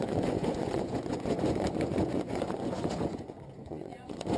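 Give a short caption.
Kingsford charcoal briquettes poured from their paper bag onto a grill's bed of ashy coals, a dense rattling clatter mixed with paper rustling. The fire is being topped up with fresh fuel. It comes in two pours.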